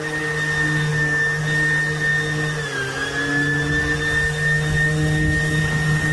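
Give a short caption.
Electric orbital sander with a dust-extraction hose sanding the painted underwater hull and keel of a sailing yacht.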